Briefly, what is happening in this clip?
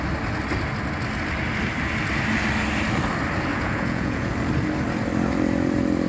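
ALCO RSD16 diesel-electric locomotive running under load as it pulls a train of empty mineral hopper wagons.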